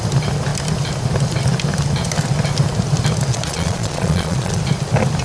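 Fire burning, with scattered sharp crackles and pops over a steady low rumble.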